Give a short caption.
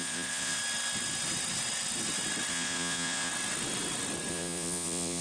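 Hurricane 550 radio-controlled model helicopter hovering: a steady high-pitched whine of the motor and drive over the rush of the spinning rotor blades.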